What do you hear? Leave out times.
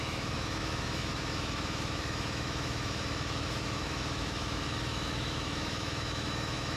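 Handheld orbital sander running steadily as it sands body filler on a bus's corner panel, with a constant high whine.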